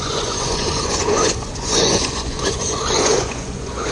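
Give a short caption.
Exceed RC Magnet 1/16-scale electric truck with an RC380 brushed motor driving over dirt and grass.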